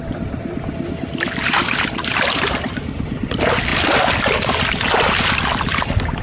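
Shallow muddy floodwater splashing and sloshing as bare feet wade through it, in two spells of splashing, about a second in and again about three and a half seconds in.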